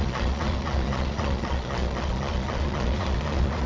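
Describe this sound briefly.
Narrowboat's two-cylinder Petter PD2 diesel engine running steadily at slow speed.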